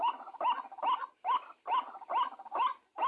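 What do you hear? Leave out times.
White-breasted waterhen (ruak-ruak) calling.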